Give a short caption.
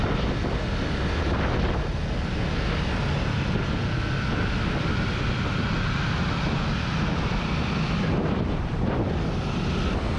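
Wind rushing over the microphone while riding a Yamaha Sniper 150 motorcycle.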